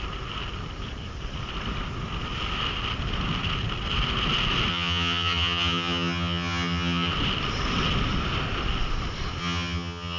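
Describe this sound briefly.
Skis sliding and scraping over groomed snow in a steady rush, with wind on the microphone.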